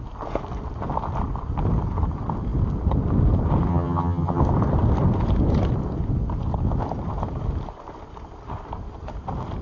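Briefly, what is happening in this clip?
Fat-tyre tandem bicycle rolling over loose rocks and gravel: the tyres crunch and the bike rattles with many small clicks and knocks, with wind buffeting the microphone.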